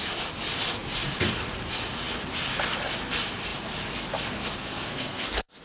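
Shop rag rubbing over a motorcycle's painted plastic fairing in quick back-and-forth strokes, about three a second, buffing off decal adhesive residue with WD-40. The sound cuts out abruptly about five and a half seconds in, then resumes.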